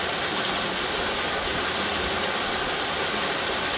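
Small waterfall pouring over rock ledges into a pool: a steady, even rush of water.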